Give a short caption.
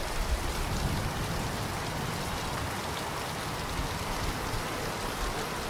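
Heavy rain falling steadily onto flooded ground and standing water, a dense even hiss of drops.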